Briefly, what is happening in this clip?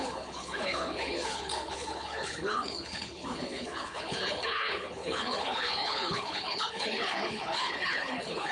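Voices of players and onlookers chattering and calling out over one another.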